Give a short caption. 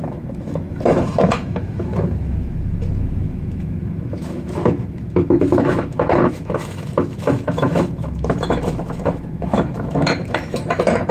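Dishes, cups and utensils clinking and knocking as they are handled on a kitchen counter, in scattered short clatters.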